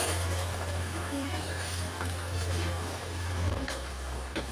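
Thick sauce trickling from a pouch into a wok of boiling beef stew, then a wooden spoon stirring it, with a few sharp knocks of the spoon against the aluminium wok. A steady low hum underneath drops off sharply about three and a half seconds in.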